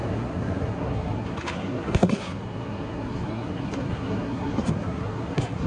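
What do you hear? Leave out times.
Steady wind and surf noise, with a few short knocks and clatters.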